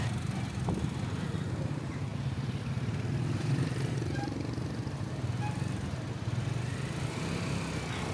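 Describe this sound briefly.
Motorcycle engine of a Philippine tricycle running steadily under way, heard by a rider in it.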